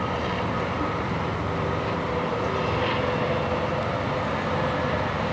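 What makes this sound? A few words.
traffic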